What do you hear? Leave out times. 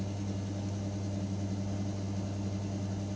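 Electric diesel transfer pump running with a steady low hum while it dispenses fuel.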